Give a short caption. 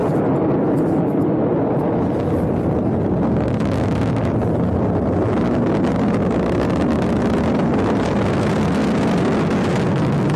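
Atlas V rocket's RD-180 first-stage engine and two solid rocket boosters burning during ascent: a steady, deep, unbroken rumble.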